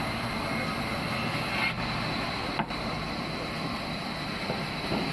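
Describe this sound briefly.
Large vertical band saw running with its blade cutting through a log, a steady hissing whine.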